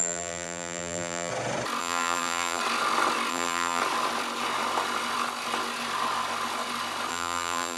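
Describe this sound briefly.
Vertical milling machine slotting a metal bracket with a 3/8-inch end mill: a steady cutting noise over the spindle's hum.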